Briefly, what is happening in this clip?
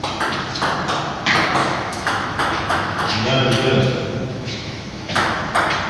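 Table tennis ball clicking off the paddles and the table in two quick runs of several hits each.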